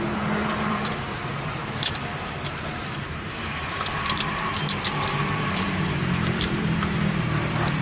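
Small steel parts of a door lock actuator kit, a thin rod, a slotted plate and a rod clip, clicking and clinking as they are handled by hand, with one sharp click about two seconds in. Underneath runs a steady low hum that grows louder near the end.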